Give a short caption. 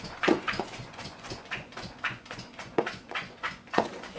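A Labrador retriever moving about close by, heard as a run of irregular light clicks and taps.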